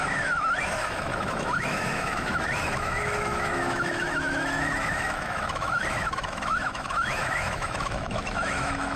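Brushless electric motor and drivetrain of a Losi DBXL 1/5-scale buggy whining, rising and falling in pitch over and over as the throttle changes. It is heard from a camera mounted on the car, with a steady rush of tyre and gravel noise and wind.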